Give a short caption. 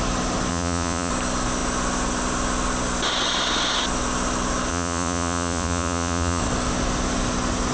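Steady in-flight cabin drone of a Cirrus SR20's engine and propeller: an even low hum under hiss.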